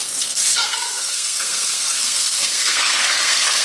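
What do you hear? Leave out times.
Kitchen tap running hard onto cooked thin wheat noodles in a mesh strainer in a stainless steel sink, rinsing them cold.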